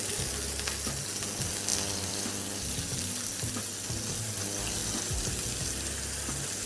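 Slices of slow-cooked pork belly sizzling steadily as they are laid into a hot frying pan.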